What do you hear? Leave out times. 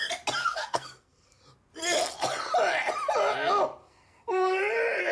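A man coughing hard in four fits, choking on harsh cannabis (bango) smoke he has just inhaled, with strained, voiced gasps and groans running through each fit.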